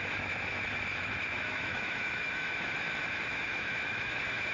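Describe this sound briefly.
Small single-seat race car engine running hard at speed on an oval, heard on board over wind rush.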